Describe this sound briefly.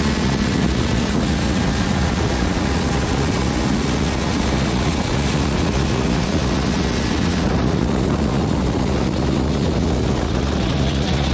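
A 125cc two-stroke TM superkart engine running hard on track, its note steady under heavy wind noise on the microphone.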